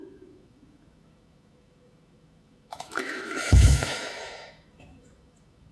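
Mostly near silence, broken about two and a half seconds in by a brief rustle of hands handling small paper craft pieces, with one soft knock against the craft mat.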